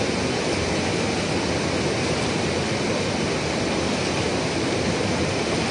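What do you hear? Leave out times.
Swollen river rushing, a loud, steady, even roar of fast-flowing water.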